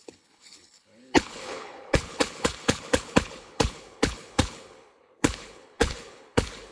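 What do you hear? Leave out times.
A string of about fifteen gunshots from a semi-automatic firearm during target shooting.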